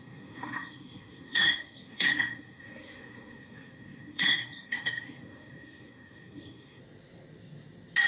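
Metal spoon clinking against a glass bowl of mashed tinned tomato as sauce is scooped out: four sharp clinks, each with a short ring, and a few lighter taps in between.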